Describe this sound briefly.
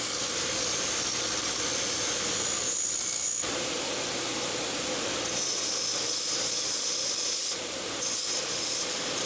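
A motor-driven yellow deburring wheel running steadily at high speed, with four spells of high hissing as metal pieces are pressed against it to take off burrs around drilled and tapped holes.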